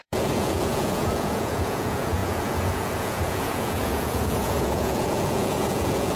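Ocean surf: a steady, loud rush of waves that cuts in suddenly just after the start.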